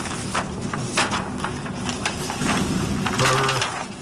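Papers rustling and being handled close to the table microphones, a run of irregular crackles and clicks, with a brief murmured voice near the end.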